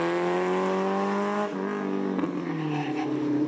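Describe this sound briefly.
Renault Clio Sport rally car's four-cylinder engine pulling hard through a corner.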